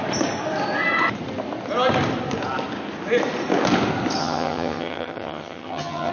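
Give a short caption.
Indoor futsal play in a gymnasium: the ball thudding off feet and the hardwood floor several times, sneakers squeaking briefly on the boards, and players and onlookers calling out over the echoing hall.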